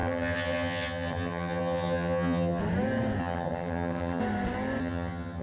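Turbocharged 850 two-stroke snowmobile engine revving hard nearby, its revs held high and then dropping and climbing again several times.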